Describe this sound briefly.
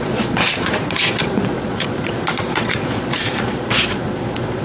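Ratchet wrench clicking as it runs the tie bolts down into an electric motor's end cap.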